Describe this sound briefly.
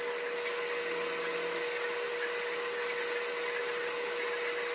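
A steady machine hum with one constant mid-pitched tone over a hiss, unchanging throughout.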